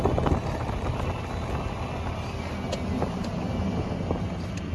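A car driving, with a steady low rumble of engine and road noise and a few faint clicks.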